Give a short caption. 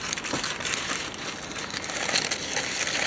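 Sparkly wrapping tissue paper rustling and crinkling as it is handled and trimmed with small scissors, in irregular small crackles.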